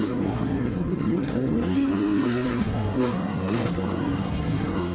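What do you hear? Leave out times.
Single-cylinder two-stroke engine of a 2021 Yamaha YZ250 with a Scalvini expansion-chamber pipe, revved hard and shifted while racing, its pitch rising and falling again and again as the throttle opens and closes, with a few sharp knocks from the bike.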